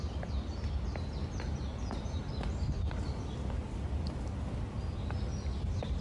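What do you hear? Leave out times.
A bird chirping in quick runs of short, high, falling notes, in two bouts, over a steady low outdoor rumble. Scattered sharp ticks are also heard.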